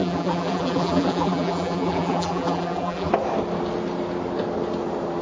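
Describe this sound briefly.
Steady rumbling roar from a large explosion.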